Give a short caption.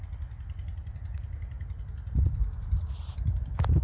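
Low, uneven rumble of travelling along a sandy dirt track: vehicle and wind noise.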